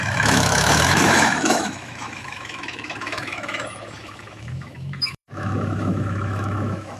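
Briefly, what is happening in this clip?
Mahindra 475 DI tractor's four-cylinder diesel engine running under load as it pulls a trolley heaped with earth over rough ground.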